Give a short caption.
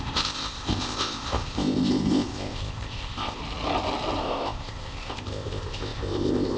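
A strong jet of water spraying onto a muddy RC buggy and spattering off its chassis, wing and wheels, the sound changing as the jet moves over different parts.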